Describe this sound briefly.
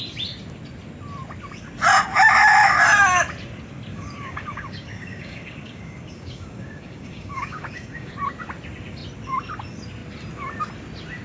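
Farmyard fowl calling.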